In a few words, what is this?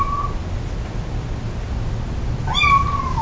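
cat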